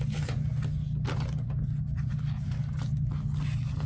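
Sticker sheets and paper planner pages rustling and scraping as they are handled and flipped, in several short strokes, over a steady low hum.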